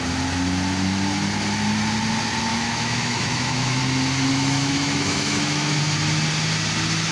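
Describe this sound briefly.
Honda Jazz four-cylinder petrol engine under full load on a chassis dynamometer.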